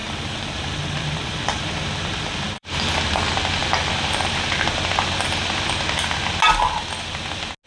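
Sauce and fish sizzling in a small pan on an electric hot plate, with a fork clicking against the pan now and then and one sharp metal clink about six and a half seconds in. The sound cuts out briefly twice.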